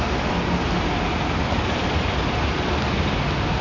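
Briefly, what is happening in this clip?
Steady outdoor street noise of road traffic.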